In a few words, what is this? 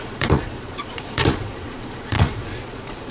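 card holders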